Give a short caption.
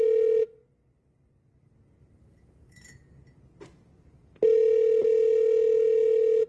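Telephone ringback tone heard over the line.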